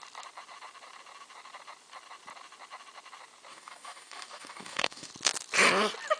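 Brindle Boston terrier puppy panting, with small rustles and clicks. About five seconds in comes a sudden loud, brief vocal outburst, followed by a few short, high, falling cries.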